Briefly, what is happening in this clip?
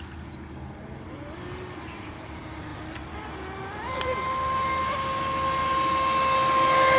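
Joysway Invincible Razor RC speedboat's electric motor whining at speed on two passes.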